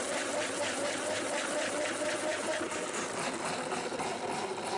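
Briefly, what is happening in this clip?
Plastic salad spinner being spun hard, a steady whirring with a fast clicking rattle. The pitch holds for most of the spin.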